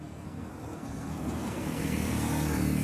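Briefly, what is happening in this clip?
Large coach bus driving past at speed.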